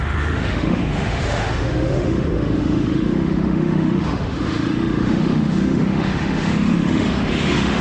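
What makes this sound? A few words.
motorcycle engine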